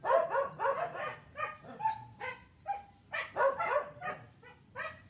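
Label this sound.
animal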